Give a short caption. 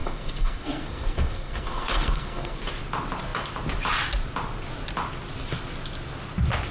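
Dancers' bodies, hands and feet scuffing and knocking on a stage floor in irregular short sounds over a steady low hum.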